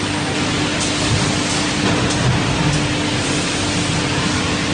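PS foam lunch-box forming machine running on the factory floor: a steady hiss with faint sharp ticks about every 0.7 s, over a low hum that stops about halfway through.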